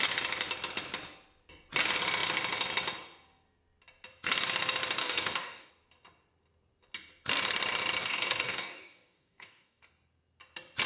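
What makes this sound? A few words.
impact wrench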